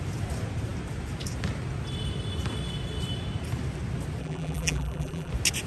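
Steady low outdoor rumble, with a brief high squeak about two seconds in and two sharp knocks near the end, a basketball bouncing on the court.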